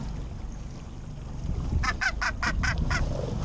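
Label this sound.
gannet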